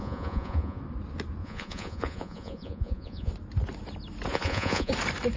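Paper towels and newspaper rustling and crinkling as they are handled, with scattered light clicks and taps. A louder burst of rustling comes about four and a half seconds in.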